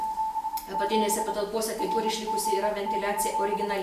Cold War Museum in the former nuclear missiles base.
Lithuania, 17 August 2016, ~11:00